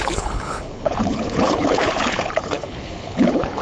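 Water splashing irregularly as a hooked bass thrashes at the surface beside a fishing boat's hull, the loudest splash about three and a half seconds in.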